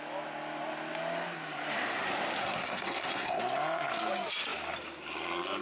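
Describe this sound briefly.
Rally car engine at full throttle, its pitch repeatedly climbing and dropping as the driver shifts gears and lifts, with gravel and tyre noise and a few sharp knocks.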